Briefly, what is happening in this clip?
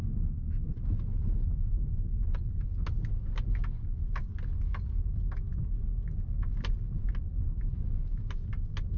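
Audi Q3 with a 1.4-litre petrol engine driven over rough, unpaved ground: a steady low rumble of tyres, suspension and engine.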